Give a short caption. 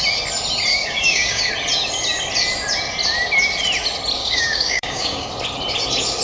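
Several songbirds singing at once, overlapping chirps, whistles and trills, over a steady background noise.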